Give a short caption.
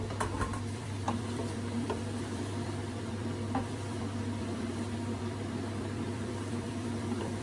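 Onion, garlic, ginger and chicken pieces sizzling in oil in a stainless steel pot, stirred with a wooden spoon that now and then knocks lightly against the pot. A steady low hum runs underneath.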